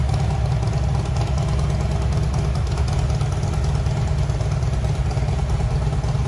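2011 Harley-Davidson CVO Electra Glide Ultra Classic's Twin Cam 110 V-twin idling steadily, with no revving.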